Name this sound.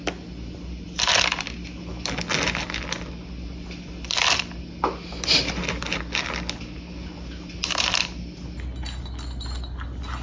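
dog eating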